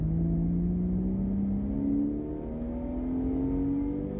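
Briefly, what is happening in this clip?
Porsche Boxster S flat-six with a modified exhaust, driven hard.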